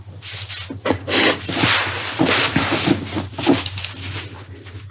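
Irregular rustling and rubbing noises close to the microphone for about three and a half seconds, fading out near the end.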